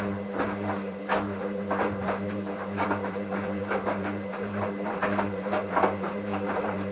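Hoover Dynamic A59 front-loading washing machine tumbling a wash: the drum motor hums steadily while wet laundry sloshes and knocks irregularly inside the turning drum.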